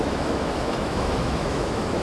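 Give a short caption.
Surf and breaking waves with wind blowing across the microphone, as a steady rushing noise with a couple of brief knocks.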